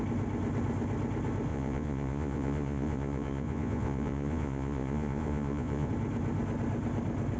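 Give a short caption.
Outrigger bangka boat's engine running steadily and loud while the boat is underway, a constant low drone with no change in speed.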